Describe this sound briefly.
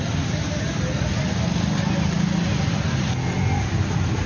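Potato fries deep-frying in steel pots of hot oil, a steady sizzle, mixed with street traffic and people talking.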